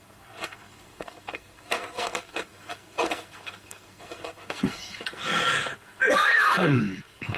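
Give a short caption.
Hobby knife cutting and scraping balsa sheet in short sharp clicks and scratches, as balsa is cut away around a plywood plate on the wing.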